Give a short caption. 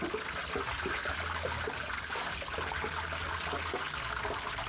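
Battered wild-greens fritters deep-frying in a wide pan of hot oil: a steady, loud sizzle with a dense scatter of small crackling pops as fresh pieces of batter go into the oil.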